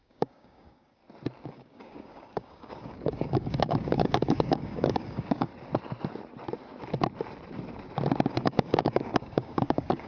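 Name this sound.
footsteps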